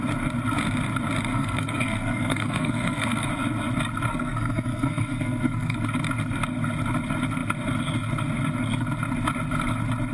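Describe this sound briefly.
Iceboat runners rumbling and hissing over the ice as the boat sails, a steady, loud, unbroken noise heard through the wooden hull, with some wind.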